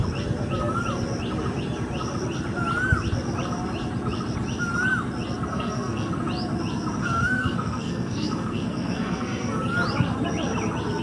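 Small birds calling outdoors: a short whistled note that rises and falls, repeated about every two seconds, over a quick run of higher chirps and a steady high insect-like trill, with a low background rumble.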